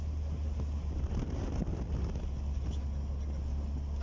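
Steady low drone of a car's engine and tyres, heard from inside the moving car.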